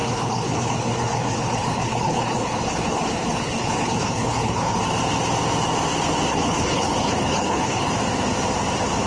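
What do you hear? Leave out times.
Alsthom diesel locomotive's engine working under power as it hauls the train, heard from just behind the locomotive over the running noise of wheels on rail.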